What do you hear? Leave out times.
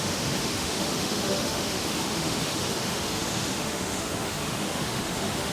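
Steady rushing of running water, like a pond's waterfall or fountain, with a few faint high chirps.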